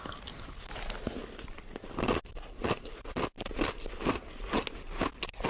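Shaved ice with passion fruit pulp crunching as it is bitten and chewed, a quick run of loud crunches several times a second, together with a metal spoon scraping and scooping through the ice in the bowl.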